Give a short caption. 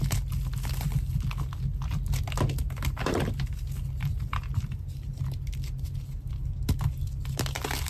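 Water-soaked chalk being crushed and squeezed by hand in a glass bowl: a continuous wet, gritty crunching and crumbling with many irregular sharp snaps as pieces and blocks break apart.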